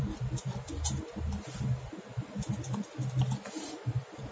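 Ballpoint pen making short, quick strokes on paper, with scattered small ticks and clicks.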